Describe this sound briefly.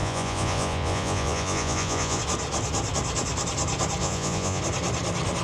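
Coarse 150-grit sandpaper on a hand sanding stick rubbed back and forth against the edge of an acrylic amulet frame: a steady scratchy sanding.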